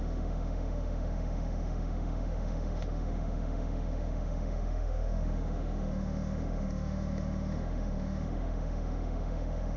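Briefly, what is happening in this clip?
John Deere 1025R compact tractor's three-cylinder diesel engine idling steadily.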